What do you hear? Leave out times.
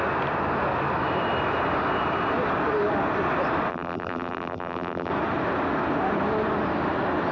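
A steady, even background noise at a constant level.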